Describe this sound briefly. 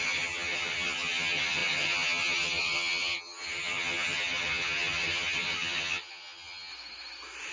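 Barn owl nestlings hissing.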